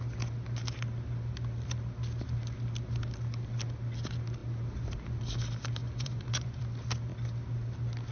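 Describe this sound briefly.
Vinyl LP jackets in clear plastic outer sleeves being flipped through by hand: plastic crinkling and cardboard sliding against cardboard, with many small irregular clicks. A steady low hum runs underneath.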